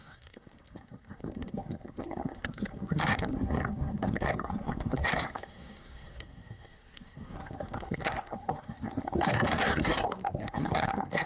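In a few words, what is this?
water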